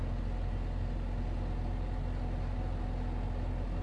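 A UD truck's diesel engine, heard from inside the cab, running steadily at a raised idle. It has just been restarted after a fuel filter change and is held at higher revs to push the air pocket out of the fuel line so it does not die.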